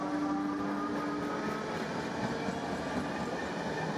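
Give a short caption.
Czech Railways class 362 electric locomotive pulling passenger coaches out of the station, its traction drive giving a whine of several tones that rise in pitch as it picks up speed, over the rumble and clatter of the coaches' wheels. The sound fades as the train leaves.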